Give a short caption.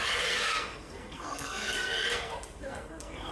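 Show pigs squealing and grunting several times.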